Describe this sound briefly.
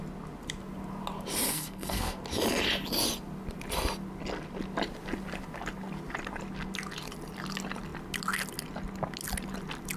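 Close-miked eating sounds of a person biting into and chewing large dumplings from beef bone broth (sagol mandu-guk), with many small wet mouth clicks.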